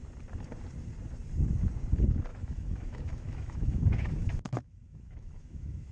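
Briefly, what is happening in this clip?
Mountain bike descending a rocky dirt trail: knobby tyres rumbling and crunching over rock and damp, tacky dirt, with rattling knocks from the bike and wind buffeting the microphone.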